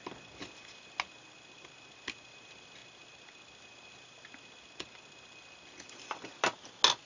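Small scattered clicks of a precision screwdriver working a tiny screw into a black plastic model panel, with a quicker run of louder clicks and knocks near the end as the part and tool are handled.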